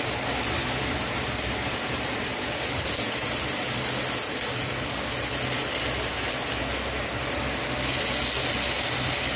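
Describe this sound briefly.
Butter sauce sizzling on hot baked lobster tails in a glass baking dish as they are basted: a steady, quiet, fine crackle, with a couple of faint ticks.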